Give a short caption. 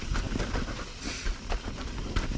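Mountain bike rolling fast down a dirt trail: a steady rumble of tyres on the ground, with the bike rattling and knocking over bumps many times.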